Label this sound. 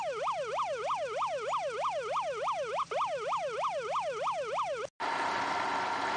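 siren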